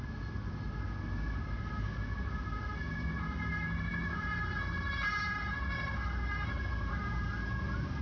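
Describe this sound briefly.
A siren sounds over a steady low rumble.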